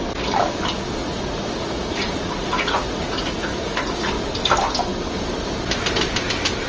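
Wooden spatula scraping and swishing through a simmering soy-sugar syrup in an aluminium pan while potato-starch slurry is poured in to thicken it into mitarashi sauce. About five and a half seconds in comes a quick run of about six light taps.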